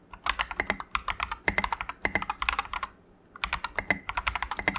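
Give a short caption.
Fast typing on an SK87 tenkeyless mechanical keyboard fitted with stock, unlubed Akko CS Ocean Blue switches and doubleshot ABS keycaps in an ABS plastic case. The key clacks run on steadily.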